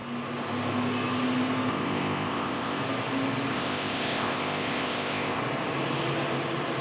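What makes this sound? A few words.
jet engine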